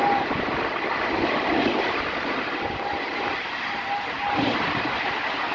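Indian Railways ICF passenger coach running at speed, heard through its open doorway: a steady loud roar of wheels on rail and rushing air as it passes through a station without stopping.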